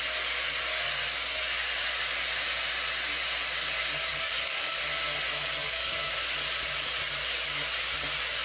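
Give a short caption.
A steady, even hiss, with faint wavering tones underneath.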